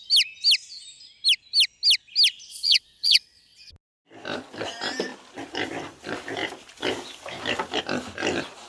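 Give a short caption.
About a dozen loud, sharp peeps from young chicks, each falling quickly in pitch. They follow a low rumble and a brief falling animal cry.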